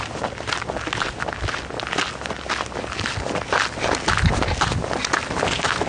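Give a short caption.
Footsteps of a hiker walking at a steady pace on a gravel and dirt trail.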